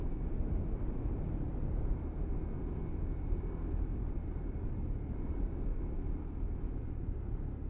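Motorcycle riding noise: wind rushing over the rider's microphone with the engine running underneath, steady throughout.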